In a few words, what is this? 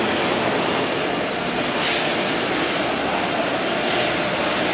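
factory machinery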